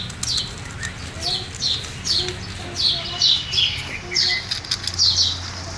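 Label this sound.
birds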